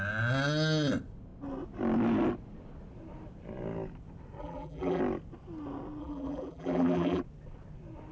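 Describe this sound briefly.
A brown bear growling and roaring in several harsh bursts.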